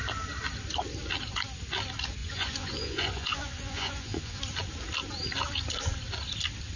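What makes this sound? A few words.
rooster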